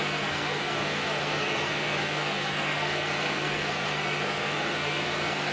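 AMD Radeon RX 6900 XT reference cooler's three axial fans running steadily at about 70% speed, around 2000 RPM. They make an even airy rush with a low hum underneath.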